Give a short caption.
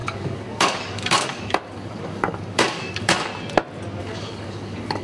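Butcher's meat cleaver chopping on a chopping block: sharp, irregular chops, sometimes two in quick succession, ending a little before the close.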